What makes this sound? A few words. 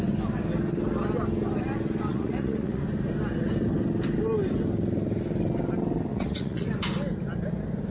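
motorbike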